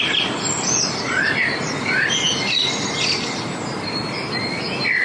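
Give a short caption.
Sparrows chirping.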